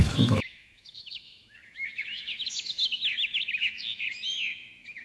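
Small birds chirping: many quick, high chirps and twitters in a continuous run, starting about a second in.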